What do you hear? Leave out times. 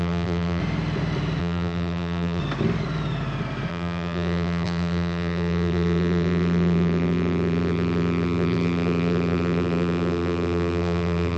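Triumph Street Twin's 900 cc parallel-twin engine running while riding.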